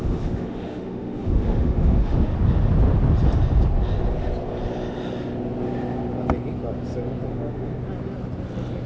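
A low rumble of wind on the microphone for about three seconds, over a steady low hum that runs throughout, with one sharp click later on.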